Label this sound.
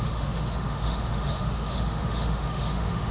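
rumble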